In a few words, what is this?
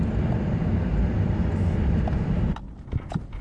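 pickup truck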